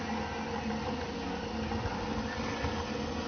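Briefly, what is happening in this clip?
A 24-volt electric scooter motor running at a steady speed, driving the Unimat SL1000's milling/drilling spindle through its belt and pulley, with a steady hum.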